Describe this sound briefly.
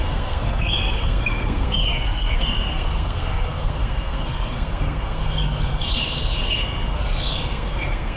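Many small birds chirping and trilling in a woodland dawn-chorus-like mix, with a steady low rumble underneath.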